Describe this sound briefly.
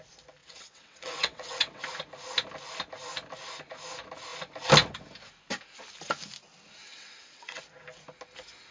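Hand-operated rope-cutting rig for testing a knife's edge wear.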